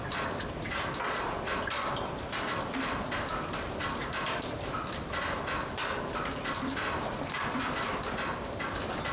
Soundscapes > Urban
Rain scaffolding lower
A mild rain falling on a scaffolding, more ambient recording. Raindrops hitting the metallic / aluminum structure. Rain is starting again at +/- 3'. In the background, some people walking on a gravel path. 2 x EM272 Micbooster mics, Tascam FR-AV2
dripping, echafaudage, water, drops, scaffolding, field-recording, pluie, weather, rain, metal, wet, drip, raindrops